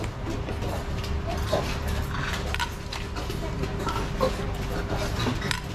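Irregular light clicks and knocks of a pestle and a serving spoon against a large mortar as seafood papaya salad is tossed and scooped out onto a plate.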